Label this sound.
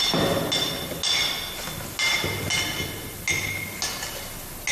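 spoon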